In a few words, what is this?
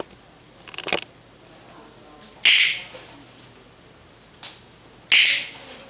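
clicker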